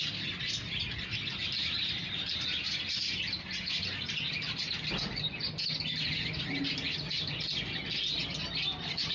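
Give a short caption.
Many small birds chirping continuously in a dense, unbroken chatter, with a faint low hum underneath.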